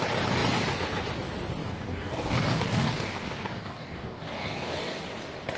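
Military live-fire drill: guns firing in rapid bursts, with heavy booming explosions rolling in about a half and two and a half seconds in, and another fast burst of shots near the end.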